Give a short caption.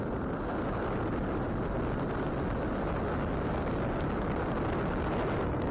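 Land Rover Discovery 2 driving on a paved road, heard by the open window: steady, very loud wind buffeting the microphone over the engine and tyre noise.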